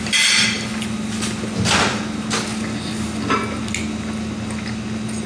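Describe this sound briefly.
Metal fork clinking and scraping against a glass baking dish as food is scooped up: a handful of separate short strikes.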